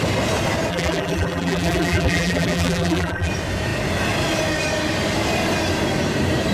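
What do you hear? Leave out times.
Diesel freight locomotives approaching with engines running.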